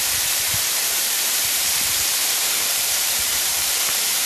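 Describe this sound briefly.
Tall plunge waterfall falling into its rock pool.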